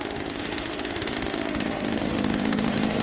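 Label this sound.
chainsaw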